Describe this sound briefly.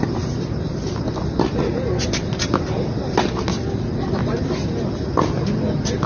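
Tennis ball struck by rackets in a long, unbroken baseline rally.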